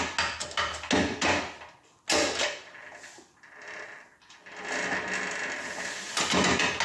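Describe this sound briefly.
Mechanical clicks and clunks from a Ducati Scrambler 350's gear lever and gearbox as the gears are shifted with the engine off, working back down towards neutral.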